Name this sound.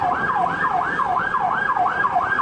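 siren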